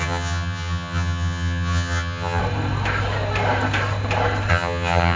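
A spoon stirring pakoras into thick kadhi in a metal pot, with faint scraping and light taps that grow busier about halfway through, over a steady low hum.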